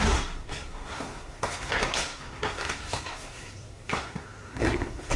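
Paper flour bag crinkling and rustling in a series of separate bursts as the last of the flour is shaken out into a stainless steel bowl, then the bag is handled and put aside.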